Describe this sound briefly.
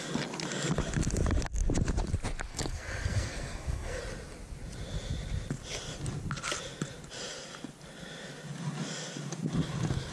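Close handling noise at an ice-fishing hole: rustling clothing, scraping and crunching on snow and ice, and a few sniffs and breaths.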